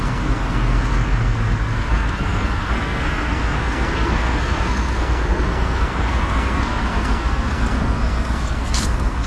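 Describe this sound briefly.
Road traffic noise, with a heavy vehicle's engine rumbling past.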